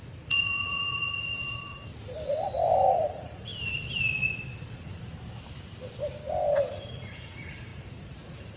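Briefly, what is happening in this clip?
Birds calling.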